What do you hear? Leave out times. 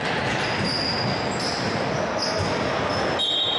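Basketball game on a hardwood gym court: sneakers squeaking in short high chirps several times, the ball bouncing.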